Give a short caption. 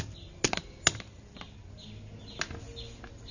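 A wooden pestle pounding green oleaster fruits in a plastic bowl.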